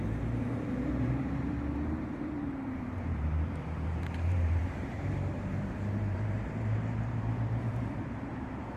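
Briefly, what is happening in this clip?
Steady road traffic: the hum and tyre noise of passing cars, with engine notes slowly rising and falling.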